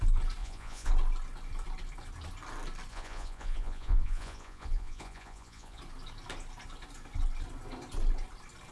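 Pages of a hardcover photo book being turned and handled: irregular soft paper brushes and flaps with faint low thumps, and a sharp tap near the end.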